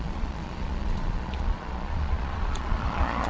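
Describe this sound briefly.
Road traffic heard from inside a parked car: a steady low rumble.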